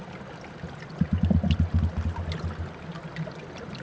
Minnehaha Avenue, Takapuna, Auckland, New Zealand - thorne bay lake outlet
Thorne Bay outflow of Lake Pupuke, lake water flowing into inter-tidal zone